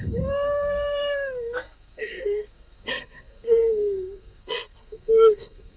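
A woman's long, high wail of nearly two seconds, followed by short sobbing whimpers and broken cries.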